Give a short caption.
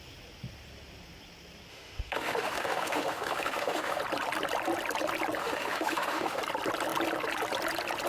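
Shallow river water running and splashing over boulders in small cascades, a steady babbling stream noise.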